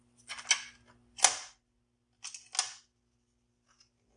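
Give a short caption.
Crisp lettuce leaf and burger bun being handled on a plate: a handful of short crinkling rustles.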